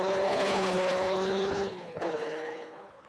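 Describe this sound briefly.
Lancia Stratos rally car's Ferrari Dino V6 accelerating hard past, revs climbing.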